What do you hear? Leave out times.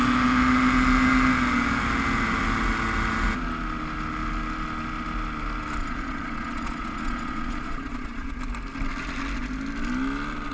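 Paramotor trike's propeller engine running faint and steady at low throttle.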